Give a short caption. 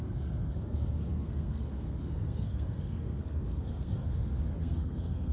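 Outdoor ambience: a steady low rumble with faint, repeated bird chirps above it.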